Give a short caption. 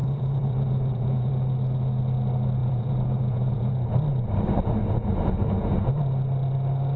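Motorcycle engine running at a steady cruise, heard over road and wind noise.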